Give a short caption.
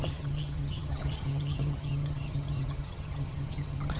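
Outdoor ambience on the water: faint bird calls over a steady low hum.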